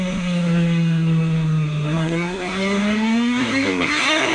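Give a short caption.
Classic Honda racing motorcycle engine running hard at high revs, heard from on board with wind noise.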